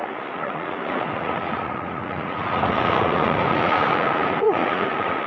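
Small waves surging in and breaking over shoreline rocks, a continuous wash of surf that swells louder about halfway through.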